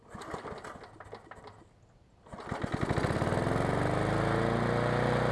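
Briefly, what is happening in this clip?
1970s Briggs & Stratton push-mower engine being pull-started: a first pull turns it over briefly without it catching.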